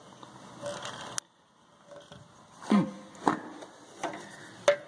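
Pliers gripping and twisting a stuck plastic oil-fill cap on a small Briggs & Stratton engine: a few sharp clicks and a short scraping rasp about half a second in.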